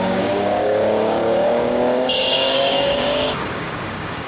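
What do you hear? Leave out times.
Ferrari sports-car engines revving and accelerating, the pitch climbing and dropping again and again, in a string of separate clips. The first is heard from inside the cabin.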